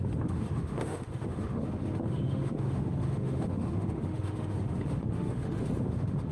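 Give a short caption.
Small motorcycle running steadily at low speed, heard from the rider's seat.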